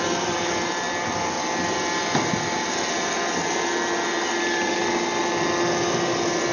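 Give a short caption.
iRobot Roomba 780 robot vacuum running a cleaning cycle: the steady whirring hum of its vacuum motor and brushes as it drives about, with a few light knocks.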